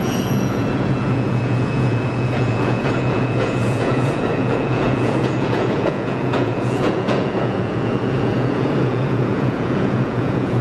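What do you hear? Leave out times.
New York City Subway 2 train of R142 cars in a subway station: a steady low hum and rumble of the train throughout.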